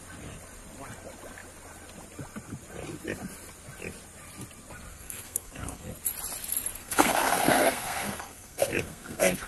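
Hand-thrown cast net landing on a pond: a splash lasting about a second as the weighted net hits the water, about six and a half seconds in.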